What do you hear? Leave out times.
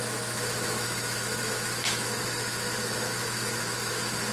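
Film projector running: a steady motor hum and mechanical whirr.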